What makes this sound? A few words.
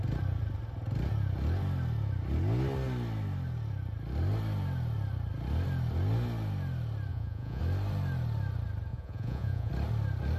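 motorcycle exhaust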